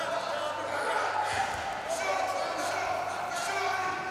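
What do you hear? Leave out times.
Men's voices shouting during a Greco-Roman wrestling bout, with a few dull thumps of the wrestlers' bodies on the mat.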